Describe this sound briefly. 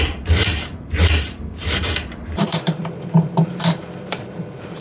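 Knife chopping vegetables on a cutting board.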